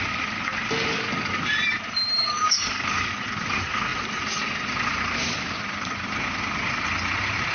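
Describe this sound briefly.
Hino Ranger tractor unit's diesel engine running steadily as the truck manoeuvres slowly.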